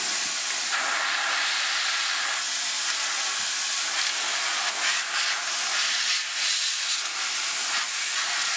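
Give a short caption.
Compressed air hissing steadily from an air-blast nozzle aimed at the bit of a MillRight CNC router. It is strong, "pretty darn powerful", and is fed from an air compressor through a needle valve.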